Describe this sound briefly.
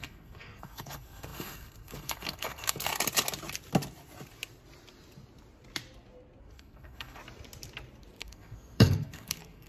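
Rustling and crinkling of packaging and things being handled at a school locker.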